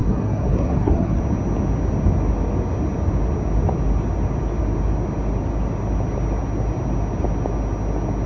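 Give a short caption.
Cleveland RTA Green Line light-rail car running along the track, a steady rumble of wheels and running gear heard from inside the car, slowly getting quieter.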